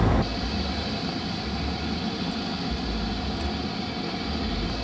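Steam locomotive venting steam: a steady, loud hiss without any chuffing rhythm, a little louder for the first half second.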